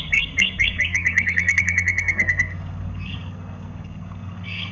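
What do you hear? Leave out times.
White-rumped shama singing: long clear whistles gliding in pitch, rapid-fire trilled bursts (the 'tembakan' phrases), and a run of short, quickly repeated falling notes.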